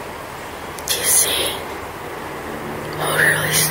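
A person whispering softly close to the microphone: two short breathy bursts, one about a second in and one near the end.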